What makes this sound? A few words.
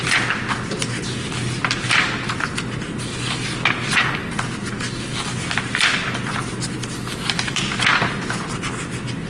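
page turning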